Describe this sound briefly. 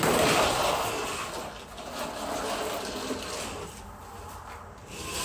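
Siding being torn off a wall: irregular knocks and scrapes.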